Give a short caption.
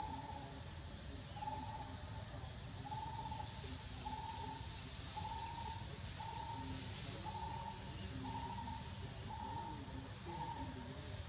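Loud, steady, high-pitched drone of insects.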